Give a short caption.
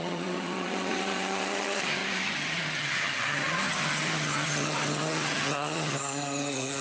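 Peugeot 106 rally car's four-cylinder engine at high revs on a tarmac stage.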